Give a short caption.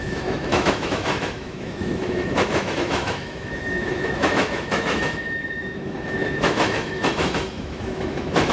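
Freight train cars rolling past, their wheels clanking again and again over the rail joints of a diamond crossing. Short, high wheel squeals come and go.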